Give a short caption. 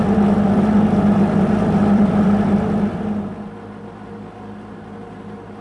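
A Hobart MIG welder switched on with a click of its rocker switch, its cooling fan spinning up with a rising hum and settling into a steady hum with airy hiss.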